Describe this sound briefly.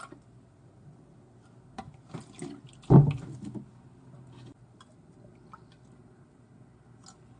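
Chef's knife slicing an eggplant on a plastic cutting board.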